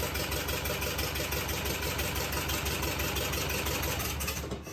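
Lister HR4 air-cooled four-cylinder diesel running with an even, rapid beat, freshly rebuilt. It dies away shortly before the end.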